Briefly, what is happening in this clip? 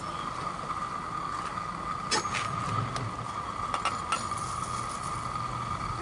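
A wooden spoon stirring a stainless steel saucepan of lye and melting silica gel crystals, clicking and scraping irregularly against the pan, over a steady hiss from the propane furnace burner beneath it.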